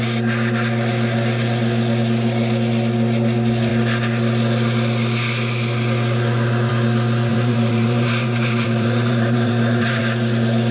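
Wood lathe motor running with a steady hum while a gouge cuts into a spinning pink foam blank, a hissing scrape that swells and eases as the tool is worked.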